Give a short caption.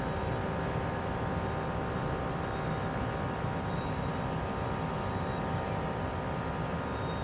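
Ship's engines and machinery droning steadily: a hum of several steady tones over a low rumble.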